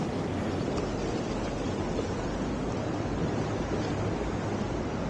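Steady rushing noise of ocean surf mixed with wind on the microphone.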